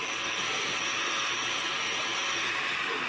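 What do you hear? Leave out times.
Milling machine drilling through a small aluminium block with a twist drill: after a few light clicks.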